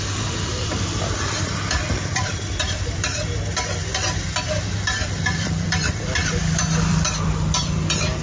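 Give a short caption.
Street-stall griddle cooking.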